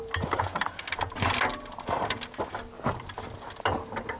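Irregular knocks, clicks and scuffs as a person climbs down from a stopped rail vehicle onto gravel.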